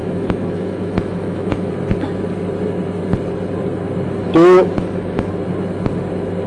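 Steady low hum and background noise of an old lecture recording, with faint scattered clicks; one short spoken word about four and a half seconds in.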